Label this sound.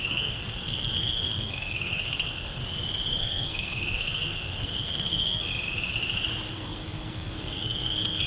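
animal call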